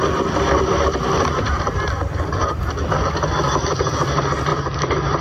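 Steady din of a large crowd.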